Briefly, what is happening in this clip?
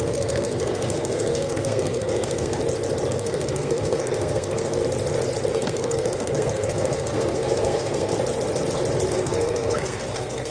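Homemade pulse motor built on a microwave-oven transformer, running steadily: its magnet rotor spins on a bearing while a magnetic switch pulses the coil.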